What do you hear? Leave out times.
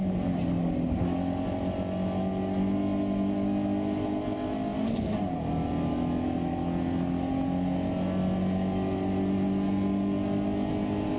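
BMW E36 318iS race car's four-cylinder engine heard from inside the cabin, running at high revs under load. Its pitch climbs steadily and falls back several times as it works through the gears.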